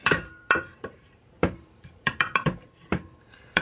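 Measuring cups and kitchen utensils being handled on a wooden counter: about ten sharp, irregular clinks and knocks, the first couple ringing briefly.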